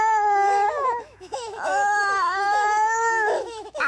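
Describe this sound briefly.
A baby's long, high-pitched squeals.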